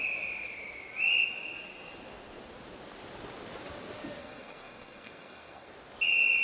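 Referee's whistle: a long, slightly falling blast ending in a short rising chirp about a second in, with the echo dying away in the pool hall, then a second long blast near the end. These are the long-whistle signals calling backstroke swimmers into the water and then onto the wall to take their starting position.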